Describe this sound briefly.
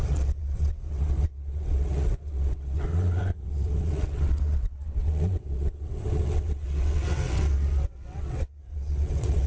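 Car engine heard from inside the cabin, revving up and down hard as the car is driven through an autocross course. The engine note rises and falls repeatedly.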